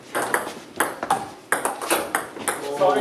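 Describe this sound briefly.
Table tennis balls being hit in rallies: a run of sharp, quick clicks off the bats and the table, with people talking in the background.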